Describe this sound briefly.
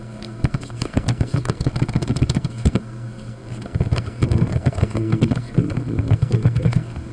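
Computer keyboard typing in three quick bursts with short pauses between them.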